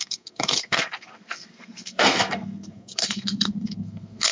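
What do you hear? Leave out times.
Trading cards and their boxes and wrappers handled at close range: irregular rustling, scraping and tearing broken by sharp clicks.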